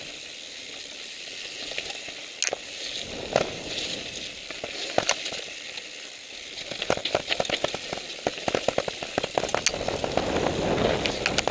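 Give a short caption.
Mountain bike rolling fast down a loose rocky gravel trail: knobby tyres crunching over stones, with many sharp knocks and rattles as the bike hits rocks and bumps.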